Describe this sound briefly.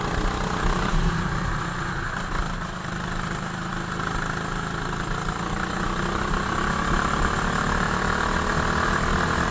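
Go-kart engine heard from onboard, running continuously as the kart laps.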